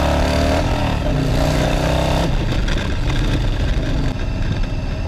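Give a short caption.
Cruiser motorcycle engine under way, ridden with the camera mounted on the bike.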